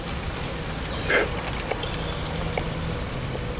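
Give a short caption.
Young wild boars foraging in leaf litter: faint scattered rustles and crackles.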